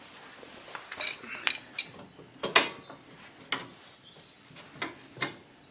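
Metal hand tools clinking and knocking against the lawn tractor's front steering joint: a string of separate metallic clicks and taps, the loudest about two and a half seconds in.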